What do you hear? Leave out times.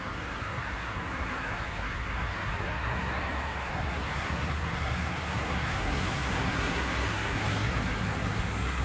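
Steady hum of distant road traffic.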